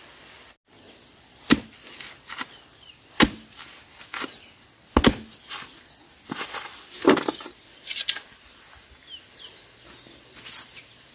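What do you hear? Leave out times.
Bamboo fence pole being rammed down into sandy ground: a series of sharp knocks, about six, at uneven intervals. Faint bird chirps sound between the strikes.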